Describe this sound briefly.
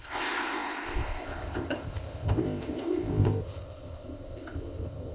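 Seibu 2000 series electric train, heard from a motor car under the floor equipment, pulling away.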